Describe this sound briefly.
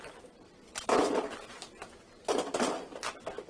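Handfuls of hollow plastic Easter eggs clattering into a cardboard box.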